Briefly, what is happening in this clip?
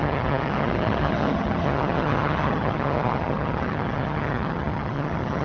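Steady outdoor background noise: a low rumble under an even hiss, with no bird calls standing out.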